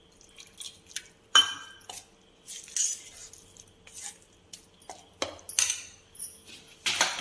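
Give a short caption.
Steel spoon stirring and scraping thick semolina batter in a stainless-steel bowl.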